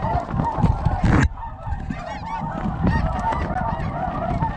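A flock of snow geese calling, many high, yelping honks overlapping continuously. A single loud burst of noise cuts through about one and a half seconds in.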